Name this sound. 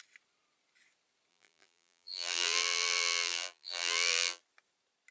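electric drill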